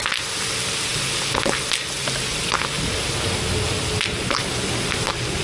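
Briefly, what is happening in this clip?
Popcorn popping.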